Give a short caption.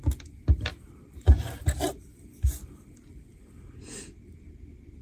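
Loose plastic LEGO pieces clicking and rattling as fingers sort through a pile on a tabletop.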